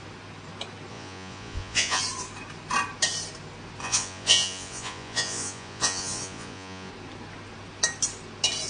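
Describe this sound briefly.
Metal utensils clinking and scraping against a steel bowl and an aluminium kadai in irregular clusters of sharp knocks, with a short pause or two.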